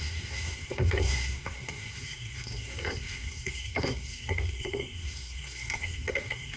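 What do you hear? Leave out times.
Night insects calling steadily.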